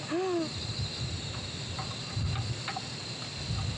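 Crickets chirping steadily in the background. A short hummed voice comes just after the start, and two light knocks follow a little past the middle.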